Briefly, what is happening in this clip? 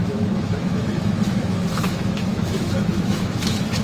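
Steady low background hum.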